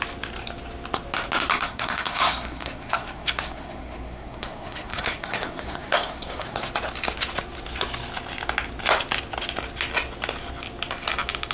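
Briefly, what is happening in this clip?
Wrapping paper crinkling and rustling as it is pulled out of a small cardboard box.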